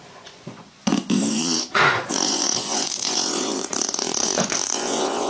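A person blowing a long raspberry with the voice behind it, a loud buzzing lip trill with a wavering pitch that starts about a second in, breaks briefly, then carries on.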